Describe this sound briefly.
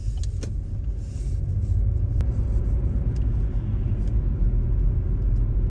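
A moving car's engine and tyre noise heard from inside the cabin.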